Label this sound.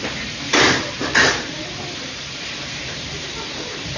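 cooking pot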